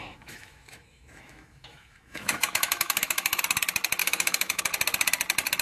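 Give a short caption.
Hand-crank winch being cranked.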